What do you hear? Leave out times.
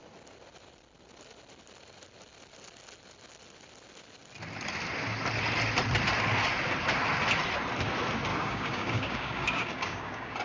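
A faint steady rush.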